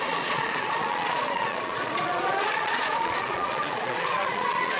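Electric RC racing boats running flat out, a steady high whine from their motors with the pitch wavering slightly, over a hiss of spray.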